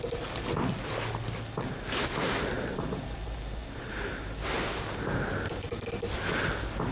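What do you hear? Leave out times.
Three short runs of faint rapid clicking from the ratchet stop of a Matco micrometer closing on a telescoping gauge to read a cylinder-bore size. Soft handling noises from gloved hands come between the runs, over a faint low hum.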